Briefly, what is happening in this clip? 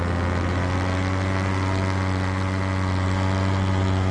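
Paramotor engine and propeller running steadily in flight.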